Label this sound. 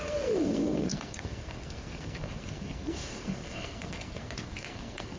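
cat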